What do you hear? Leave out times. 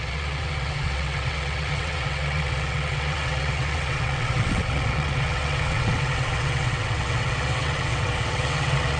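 Massey Ferguson 4299 tractor's diesel engine running steadily under load while pulling a 56-disc offset harrow through the soil.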